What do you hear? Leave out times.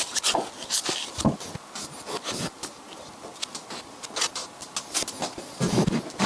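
Plastic spreader scraping and smearing black polyester body filler across a car bonnet, in short, irregular strokes.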